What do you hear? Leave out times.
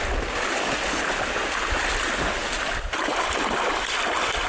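Shallow river water rushing and splashing as someone wades through it.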